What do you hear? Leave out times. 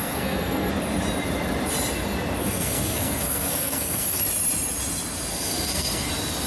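Freight train rolling past on a curve: steel wheel flanges squeal against the rail in high tones that come and go over the steady rumble and clatter of autorack cars.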